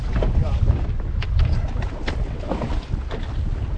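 Wind buffeting the microphone on an open boat, a steady low rumble, with a few short sharp ticks in the middle as a fish is fought to the boat.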